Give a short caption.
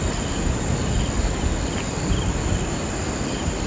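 Crickets chirping in a steady chorus, with a continuous high trill over rows of repeating chirps and a low rumbling background, broken by a few faint clicks.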